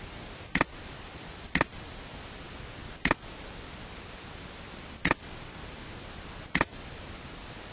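Computer mouse clicking five times, a second or two apart, each click a sharp press followed at once by a softer release.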